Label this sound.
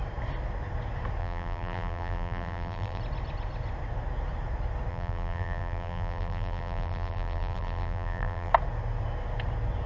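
bird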